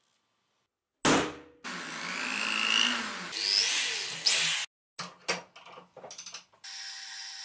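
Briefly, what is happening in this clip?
Electric drill boring a hole in a brass rod clamped in a vise. It is heard in several bursts that start and stop abruptly.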